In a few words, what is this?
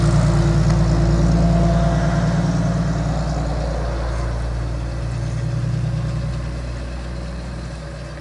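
vehicle engine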